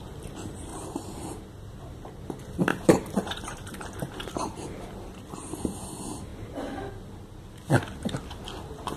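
Small dog snapping its jaws on strands of cooked zucchini as it grabs them from fingers, with sharp snaps about two and a half seconds in and again near the end, and its breathing heard between the bites.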